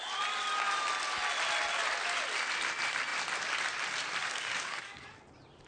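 Audience applause that swells in just after the start and dies away about four and a half seconds in.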